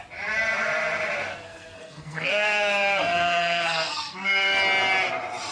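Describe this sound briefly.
Goats bleating.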